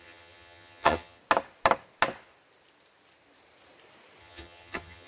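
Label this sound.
hammer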